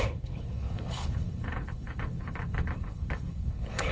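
Felt-tip marker writing a word on a glass lightboard: faint short squeaks and scratches of the tip on the glass, over a low steady hum.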